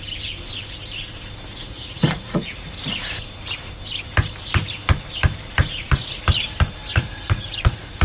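Long wooden pestle pounding in a wooden mortar: a steady run of dull knocks, about three a second, that begins about halfway in. Faint birds chirp before it starts.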